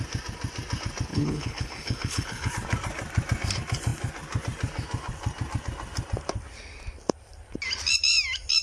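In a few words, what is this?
engine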